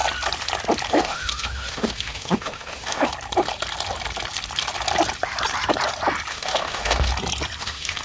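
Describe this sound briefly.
A flock of domestic ducks quacking on and off while they swim and feed, with small splashes and dabbling in the water.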